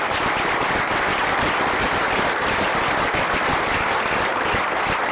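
Audience applauding: loud, dense clapping that starts suddenly.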